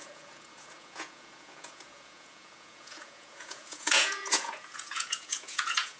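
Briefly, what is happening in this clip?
Crop-A-Dile hand hole punch snapping through covered cardboard.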